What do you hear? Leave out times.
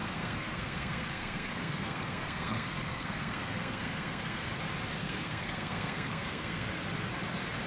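Steady hum with a faint, high, constant whine from a powered-up multi-head embroidery machine standing idle, its needles not stitching.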